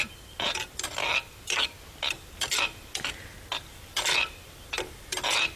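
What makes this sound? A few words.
spoon stirring pan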